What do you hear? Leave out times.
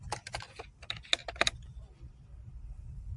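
Handling of a cardboard product box at a store shelf: a string of irregular sharp clicks and taps with a few brief scraping rustles, over a low steady rumble.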